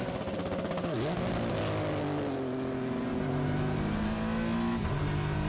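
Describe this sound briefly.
Acura NSX GT3 Evo race car's twin-turbo V6 launching hard from a standstill, the hand clutch dumped at redline.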